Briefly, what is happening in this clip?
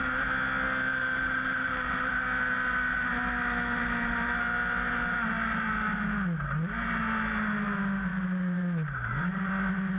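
Yamaha sport bike's engine running hard on track, recorded onboard with wind rushing past.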